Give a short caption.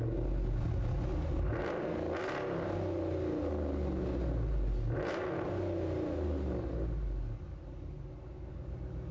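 Ram 1500's 5.7 L Hemi V8 running through a muffler-delete exhaust, where a Y-pipe replaces the mid muffler. The throttle is blipped several times, and each rev falls back toward idle.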